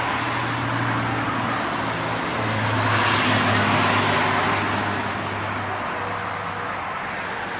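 Motor-vehicle traffic noise, swelling louder about three seconds in and easing off again, over a low steady hum.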